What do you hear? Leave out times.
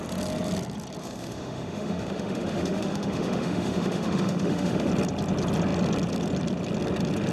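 Small Parsun 5.8 hp tiller-steer outboard motor running under way, with water rushing past the hull; the sound swells and fades as the boat passes.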